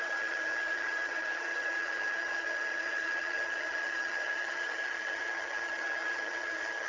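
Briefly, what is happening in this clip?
Handheld heat embossing gun blowing hot air steadily, with a high whine and a fan hiss, melting gold embossing powder on a stamped card.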